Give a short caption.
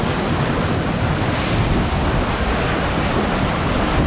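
Steady rushing and churning of water as the barrel gondolas of a Zierer Jet Skis ride are towed in a circle through the water basin, kicking up spray and waves, with wind buffeting the microphone.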